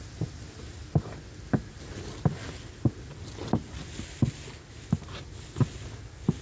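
A large open iron pan of sugarcane juice boiling for jaggery (gur), with big bubbles bursting in the thick juice in a steady, even rhythm, about three every two seconds.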